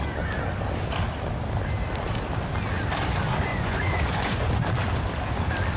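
Cutting horse's hooves thudding and scuffing in the arena dirt as it works a cow, with a few sharp hoof strikes between about two and a half and four and a half seconds in, over a steady low rumble and short high chirps.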